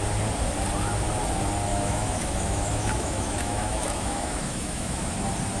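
Steady high-pitched insect drone of the forest, with a faint low hum underneath and a few light crackles of footsteps on dry bamboo leaf litter.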